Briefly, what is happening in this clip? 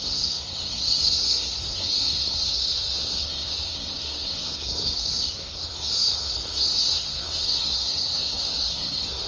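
A late-summer chorus of many cicadas singing together: a dense, high-pitched buzz that swells and fades in overlapping pulses without a break.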